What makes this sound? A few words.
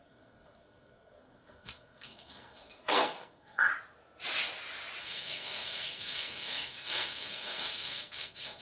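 aerosol spray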